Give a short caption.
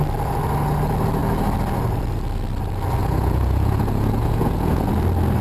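Truck engine and road noise heard inside the cab through a camera's built-in microphone. The low engine note shifts up and down in pitch as the truck moves with traffic.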